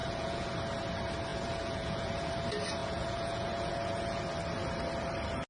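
Steady kitchen hum and hiss with a faint constant whine while a pot of fish soup simmers on the stove. There is one light clink about two and a half seconds in, and the sound drops out for an instant near the end.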